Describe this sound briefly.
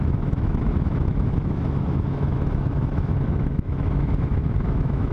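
Wind buffeting the microphone over the steady drone of a Yamaha Aerox scooter's engine at cruising speed.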